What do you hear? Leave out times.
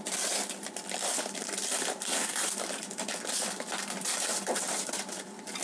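Foil wrapper of a Panini Zenith hockey card jumbo pack crinkling as it is handled and opened by hand, in an uneven run of sharp crackles.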